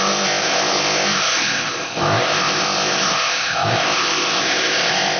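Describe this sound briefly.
Husqvarna two-stroke chainsaw cutting wood.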